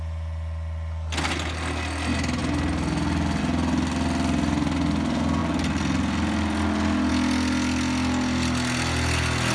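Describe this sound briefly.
Excavator engine running steadily.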